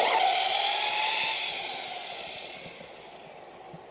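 Traxxas Slash 4x4 VXL RC truck's electric motor and drivetrain whining at speed, the pitch gliding as it passes close by, then fading over about three seconds as it drives away. A single sharp click near the end.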